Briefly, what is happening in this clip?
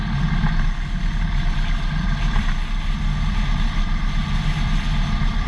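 Harley-Davidson FXDF Dyna's V-twin engine running steadily at freeway cruising speed, with wind and road noise over it.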